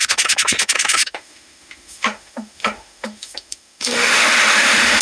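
A quick run of sharp clicks and a few scattered knocks, then about four seconds in the 3-in-1 mill-lathe combo's spindle motor switches on and runs steadily with a low hum, spinning the three-jaw chuck.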